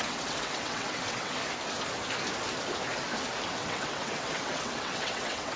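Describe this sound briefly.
Steady rain falling, an even hiss with many individual drops striking close by.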